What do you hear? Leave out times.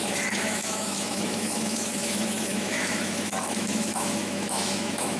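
Room tone: a steady low hum under an even hiss.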